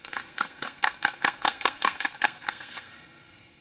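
Wooden craft stick stirring acrylic paint in a plastic cup, tapping and scraping against the cup's sides in a quick run of light clicks that stops a little under three seconds in.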